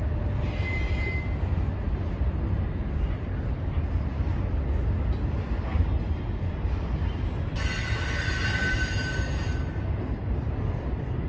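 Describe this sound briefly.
Freight train of double-stack container cars rolling slowly across a railway bridge: a steady low rumble.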